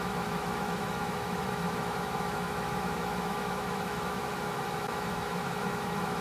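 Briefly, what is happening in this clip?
A steady machine-like whirring hum with several fixed tones, unchanging throughout.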